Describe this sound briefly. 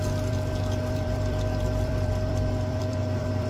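Coolant pump of an XTool P2 CO2 laser cutter running steadily with a constant hum, starting to push water through the glass laser tube's freshly filled cooling loop.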